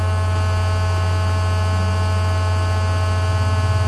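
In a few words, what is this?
mains hum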